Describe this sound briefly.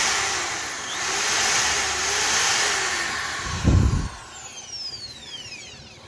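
INGCO ED4508 450 W corded electric drill running with an empty chuck in five short bursts on its variable-speed trigger, the motor whine wavering in pitch with trigger pressure and winding down each time the trigger is released.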